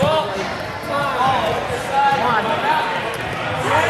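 Several voices shouting and calling in a large gymnasium, with a few dull thuds on the floor.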